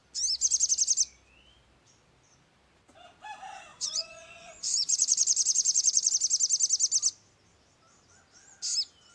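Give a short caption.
Male olive-backed sunbird (sogon) singing: a run of sharp, high chirps and phrases.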